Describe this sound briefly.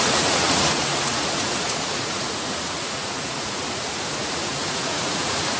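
Rushing water of river rapids, a steady hiss.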